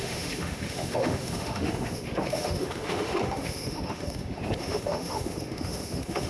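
Wind buffeting the microphone over choppy water slapping against the side of a small boat, with a few louder slaps now and then.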